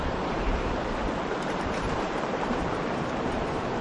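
Shallow river water running steadily over stones in a riffle, a constant rushing noise.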